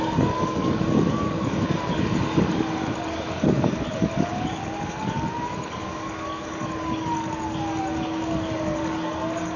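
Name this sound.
siren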